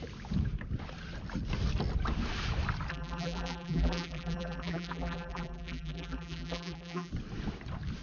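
Wind on the microphone, with water lapping against a sit-on-top fishing kayak; a rumbling, gusty noise with scattered small knocks.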